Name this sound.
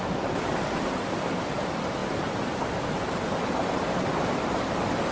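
rain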